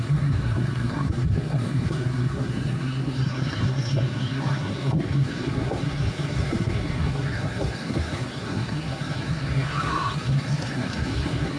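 Road traffic heard from a moving vehicle: a steady low engine and road rumble, with cars and motorbikes passing close by.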